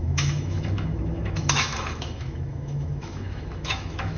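Hand-lever sheet-metal stretcher at work on a strip of metal: a few sharp metallic clacks, irregularly spaced, as the jaws grip and stretch the strip to bend it into a curve. A low steady hum runs underneath.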